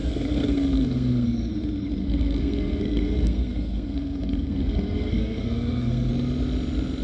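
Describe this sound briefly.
Motorcycle engine running under way.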